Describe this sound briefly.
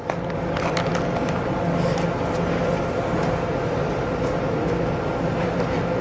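A driver striking a golf ball off the tee.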